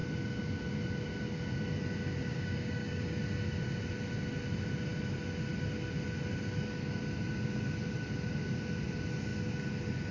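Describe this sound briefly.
Cabin noise inside a Garuda Indonesia jet airliner during descent: a steady dense rumble of engines and airflow with several faint steady high tones over it.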